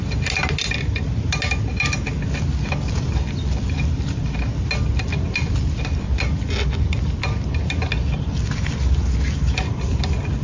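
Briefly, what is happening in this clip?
Small steel hardware clinking: mounting bolts, washers and a socket tool knocked together and handled in gloved hands.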